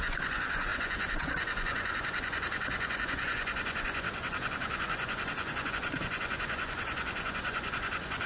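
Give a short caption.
A few scuffs and knocks of footsteps on rough ground, over a steady high-pitched hiss.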